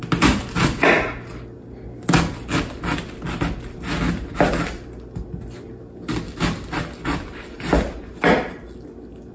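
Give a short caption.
Chef's knife cutting thin lengthwise slices through a head of green cabbage, each stroke crunching through the leaves and knocking on the cutting board.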